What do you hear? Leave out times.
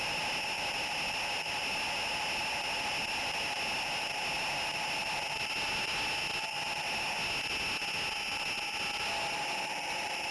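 H0-scale model train running along the track, heard up close through a camera riding on the train: a loud, steady whir and rumble with a high whine from the motor and gearing.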